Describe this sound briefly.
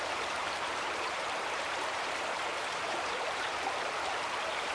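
Shallow woodland brook flowing over stones, a steady even rush of water.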